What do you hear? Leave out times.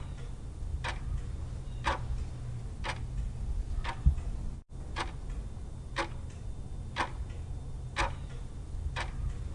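Clock-style ticking of a countdown timer.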